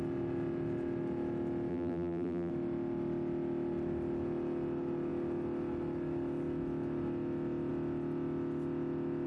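Airbus A350-900's Rolls-Royce Trent XWB engines at takeoff thrust, heard from inside the cabin during the initial climb: a steady drone with several held tones over rushing air.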